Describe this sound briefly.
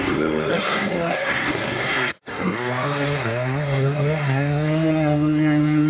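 Dirt bike engine revving hard under load on a steep, muddy uphill climb, its pitch swinging up and down with the throttle.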